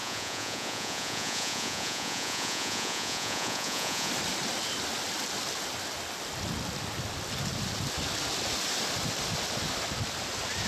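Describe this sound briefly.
Small sea waves washing up and draining back on a sandy beach, a steady rushing wash.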